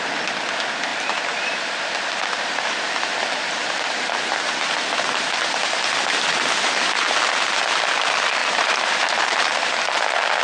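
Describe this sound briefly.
Steady rain falling outdoors.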